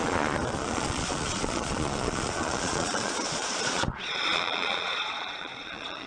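Rider on a foam mat sliding fast down a multi-lane mat racer water slide: a loud, steady rush of wind on the microphone and water over the slide. About three and a half seconds in comes a sudden splash into the runout water, after which the sound drops to a quieter hiss of water spraying around the mat.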